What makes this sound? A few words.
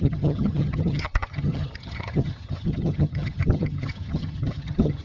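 footsteps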